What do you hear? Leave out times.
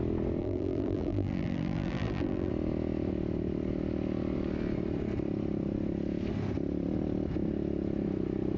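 Dirt bike engine heard up close from the rider's own helmet, running at low trail speed with the throttle opening and closing, so the engine note rises and falls several times.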